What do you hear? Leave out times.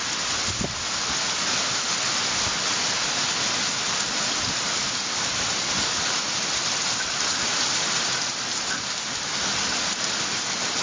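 Torrential rain pouring onto a flooded street.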